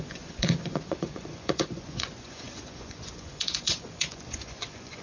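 Small plastic clicks and taps as a toy figure is handled and slid onto its clear plastic display stand, with a quick cluster of sharper clicks about three and a half seconds in.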